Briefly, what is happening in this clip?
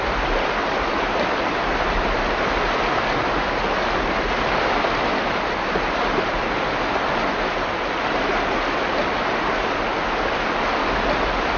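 Steady rushing-water ambience: an even, unbroken hiss with no separate drops, splashes or other events.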